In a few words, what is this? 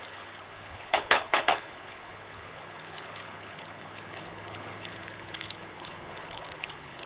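knocking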